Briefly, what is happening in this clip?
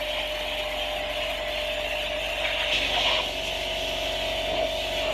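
Compressed air blasting from a blow-gun nozzle onto refrigerator condenser coils to clear the dust.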